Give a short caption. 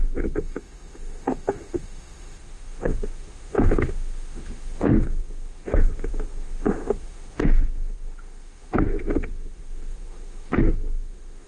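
Small waves slapping against the hull of an inflatable Itiwit stand-up paddle board.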